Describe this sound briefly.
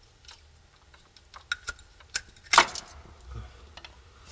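Scattered small metallic clicks and taps of hands and a tool working at an engine's water pump seat, pulling the old pump gasket off the block.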